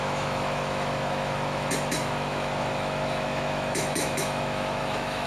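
A metal utensil clinking against a steel cooking pot as the pot's contents are stirred: two clinks about one and a half seconds in and three more about three and a half seconds in, over a steady hum.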